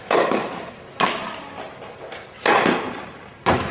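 Tennis rally: about four sharp pops of a tennis ball struck by rackets and bouncing on the court, roughly a second apart.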